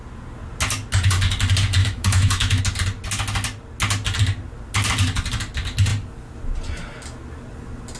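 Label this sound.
keyboard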